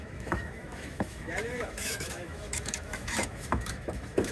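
A knife striking and clacking on a cutting board as fish is cut up: irregular sharp knocks, about a dozen, with a voice heard briefly in between.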